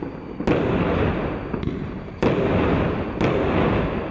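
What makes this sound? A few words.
firework cake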